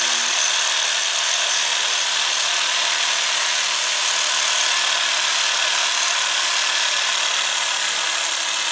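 Cheap Harbor Freight reciprocating saw with a dull blade running steadily without a break, cutting through the cast metal housing of an ATV front differential.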